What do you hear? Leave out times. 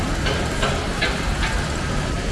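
City street ambience: a steady low rumble of traffic.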